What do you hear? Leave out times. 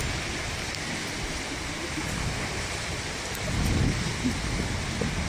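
Gusty storm wind buffeting the microphone in a low rumble that swells and eases, with surf breaking on the beach behind it.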